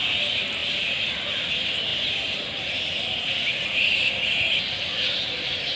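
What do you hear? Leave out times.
Steady outdoor background din, dense and high-pitched, with a weaker low hum beneath and no distinct events.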